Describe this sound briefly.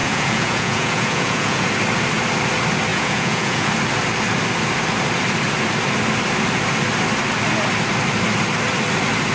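Belt-driven rice mill running steadily while milling palay into rice: a constant, dense mechanical din of motor, belts and grain running through the huller.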